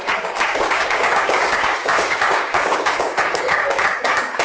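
An audience applauding: many hands clapping together.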